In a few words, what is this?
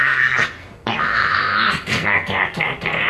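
dog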